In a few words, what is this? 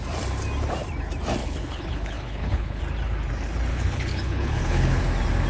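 leopard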